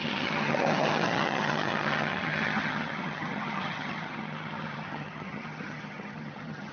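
Rumble of a freight train rolling away down the line, swelling for a couple of seconds and then slowly fading, with two short clanks about half a second in.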